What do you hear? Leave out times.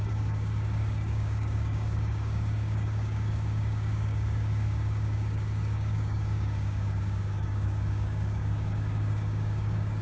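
Cessna 180's six-cylinder Continental O-470 engine and propeller droning steadily in flight, heard from inside the cockpit, with a strong deep hum and an even level throughout.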